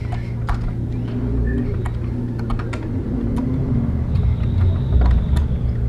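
Light, irregular clicks and taps as fingers handle a diecast model car and press on its metal rear luggage rack, over a steady low hum.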